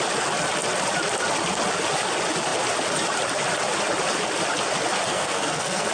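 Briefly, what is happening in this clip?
A stream of running water rushing steadily, with no change in level.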